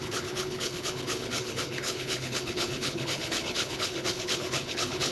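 Raw peeled potato being grated on a flat stainless-steel hand grater: a steady rasping of quick strokes, about five a second, stopping near the end.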